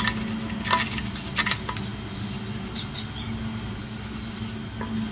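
Paintbrush bristles scrubbing the metal parts of an old kerosene lamp: faint, scattered scratchy strokes over a steady low hum.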